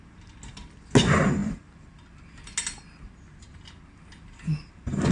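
Metal parts of a Coleman 533 Dual Fuel camping stove's burner assembly being handled and fitted by hand: a short scrape about a second in, then a few light clinks, and another brief rustle near the end.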